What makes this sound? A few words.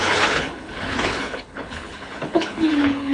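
model train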